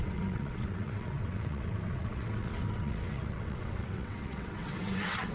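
Tractor engine running steadily, heard from inside the cab, recently started and still cold. A brief rushing hiss comes near the end.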